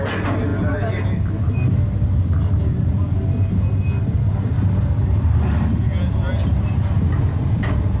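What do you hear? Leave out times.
Lifted Ford F-150 pickup's engine running at low speed, a steady low rumble, as the truck is driven slowly down a trailer ramp.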